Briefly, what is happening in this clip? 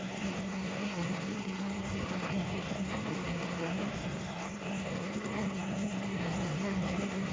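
Twin jet engines of a radio-controlled A-10 model jet whining at idle.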